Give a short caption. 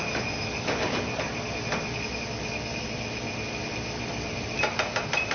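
Hydraulic pile breaker worked by an excavator.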